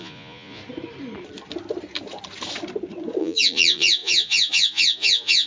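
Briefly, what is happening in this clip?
Fancy pigeons cooing, low warbling coos repeating again and again.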